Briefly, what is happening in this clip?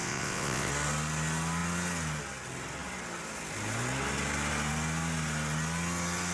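Vintage John Deere snowmobile's two-stroke engine heard from the rider's seat, revving up and easing off over and over through deep powder.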